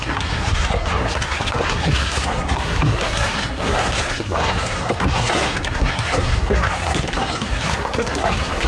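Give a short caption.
Double-bladed kayak paddle strokes splashing in the sea, with water washing around the kayak.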